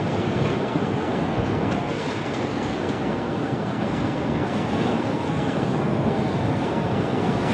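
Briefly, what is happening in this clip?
Steady outdoor rushing noise.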